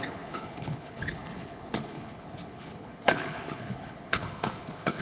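Badminton rackets striking the shuttlecock in a fast doubles rally: a string of sharp cracks about a second apart, the loudest about three seconds in.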